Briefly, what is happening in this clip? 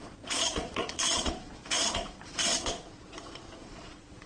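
Ratchet wrench clicking in short bursts as it is worked back and forth on a puller's centre bolt, drawing the harmonic balancer off the crankshaft.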